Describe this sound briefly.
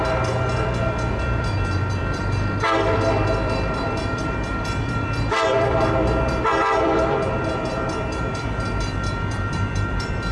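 Multi-chime air horn of a Coaster commuter train's leading cab car, sounding about eight blasts, some short and some long, as the train approaches.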